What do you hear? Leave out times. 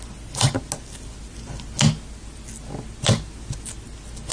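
A finger poking glittery slime pressed into a clear plastic tub, each poke giving one sharp pop or click.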